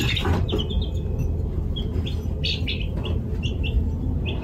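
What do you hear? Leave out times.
Young chickens pecking food off china plates, their beaks clicking against the dishes.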